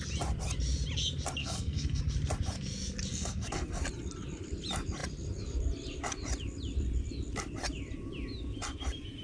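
Large kitchen knife chopping pieces of pig intestine against a cutting board: sharp knocks, irregular and often in quick pairs, about a dozen of them. Birds chirp faintly behind.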